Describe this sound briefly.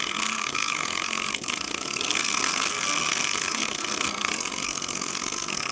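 Pneumatic engraving handpiece driving a graver into a titanium knife handle: a steady, high buzz that stops and restarts several times.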